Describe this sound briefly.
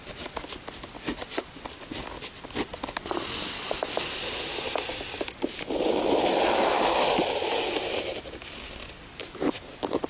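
A 0.5 mm bullet-tip pen writing on paper: a steady run of quick scratches and ticks of the strokes.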